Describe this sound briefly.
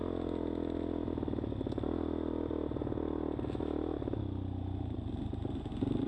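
Dirt bike engine running under way, its pitch stepping up and down several times with throttle and gear changes, with clatter from the bike over rough ground.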